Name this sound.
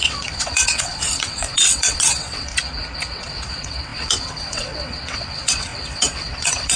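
cutlery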